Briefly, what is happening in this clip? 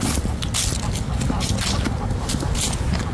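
Geese calling on the road, over a scatter of short, sharp footstep clicks on the pavement.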